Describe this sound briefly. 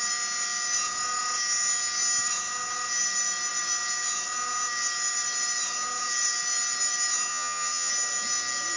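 Tool and cutter grinder running steadily while its cup wheel grinds the clearance on the teeth of a 28-tooth milling cutter.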